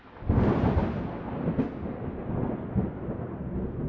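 Thunder: a crack about half a second in and another near two seconds, then a rolling rumble that slowly fades.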